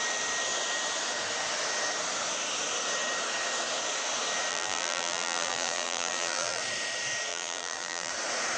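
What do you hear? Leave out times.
Handheld hair dryer blowing steadily: a constant rush of air with a thin high whine running through it.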